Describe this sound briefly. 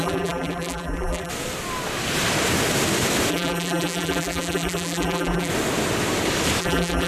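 Sea waves breaking on a beach.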